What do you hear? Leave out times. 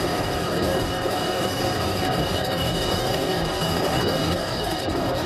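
Bell 206 JetRanger helicopter's turbine engine and rotor heard from inside the cabin: a loud, steady noise with several whining tones that creep slowly higher in pitch.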